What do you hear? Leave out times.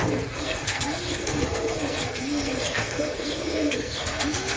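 Young pigeons cooing in a loft.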